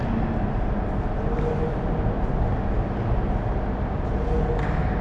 Maribor, station hall - afternoon ambience
place revisited
(Sony PCM D50, Primo EM172)